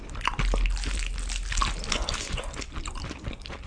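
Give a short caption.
Close-miked chewing and wet mouth sounds of a person eating rice mixed with dal, with the soft squish of fingers gathering the rice. Low thumps come now and then.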